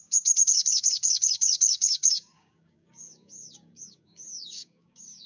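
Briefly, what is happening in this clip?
Caged sunbird (sogok ontong) singing hard.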